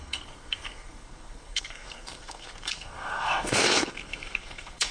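Close-miked eating: soft mouth clicks and chewing, then a loud slurp of a spoonful of kimchi stew a little under four seconds in, with a sharp click just before it and another about a second after.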